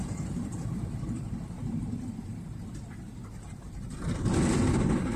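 Honda N-BOX kei car idling, heard from inside the cabin as a low steady rumble. About four and a half seconds in, a vehicle passing on the road outside swells up with tyre hiss and fades.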